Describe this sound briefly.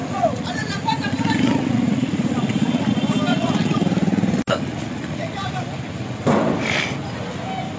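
A truck engine running steadily under a crowd of men's voices, while a steel food-stall counter is heaved onto the truck.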